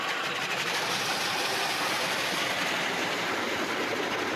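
High-pressure water jets of a Saber touchless automatic car wash spraying against the car's body and windows, heard from inside the cabin as a loud, steady rush of water.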